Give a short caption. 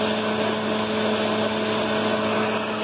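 Arch moulder running loud and steady, a strong even hum under a broad cutting noise as a curved trim piece feeds through on its template.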